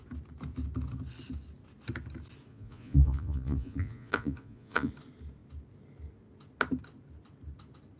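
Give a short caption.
Computer keyboard being typed on: short runs of key presses.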